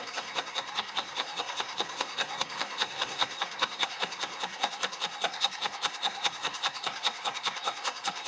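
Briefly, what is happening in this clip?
Old power hacksaw (motor-driven reciprocating machine saw) cutting through a steel rod, its blade rasping back and forth in an even rhythm.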